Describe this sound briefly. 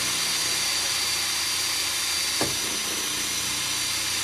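Electric drill boring a 1/8-inch pilot hole through the van's sheet-metal pinch weld.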